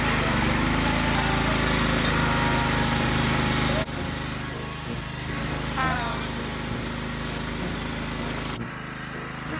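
Riding lawn mower's small engine running steadily. The sound changes abruptly twice, about three and a half and eight and a half seconds in.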